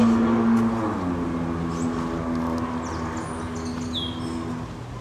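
A motor engine runs steadily, drops in pitch about a second in and slowly fades. A few short, high bird chirps sound over it.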